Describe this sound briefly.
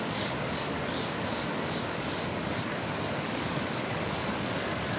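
A river in flood rushing past, a steady, even rushing noise.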